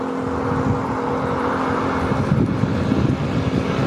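Twin-engine jet airliner's turbofan engines at takeoff power as it accelerates down the runway toward the listener: a steady jet noise with a steady low hum beneath it.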